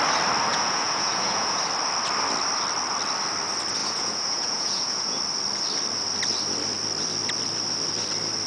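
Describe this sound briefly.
Crickets trilling steadily in one continuous high-pitched chorus.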